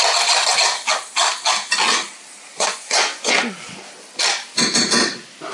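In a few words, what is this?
spoon and pan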